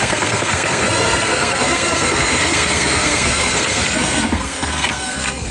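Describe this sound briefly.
Powered ice auger running as it bores through the ice, a steady churning motor-and-cutting noise.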